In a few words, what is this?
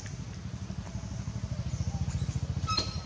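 engine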